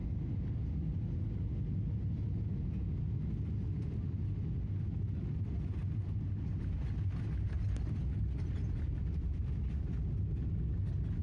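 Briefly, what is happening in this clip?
Airliner cabin noise during landing rollout.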